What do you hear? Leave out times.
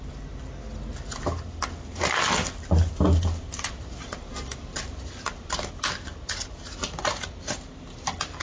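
A deck of affirmation cards being shuffled and handled by hand over a cloth-covered table: scattered soft riffles and taps, with four louder bursts of shuffling spread through.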